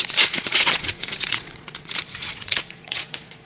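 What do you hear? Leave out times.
A Pokémon Battle Styles booster pack's foil wrapper being torn open and crinkled.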